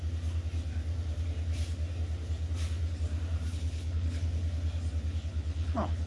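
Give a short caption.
A steady low hum runs throughout.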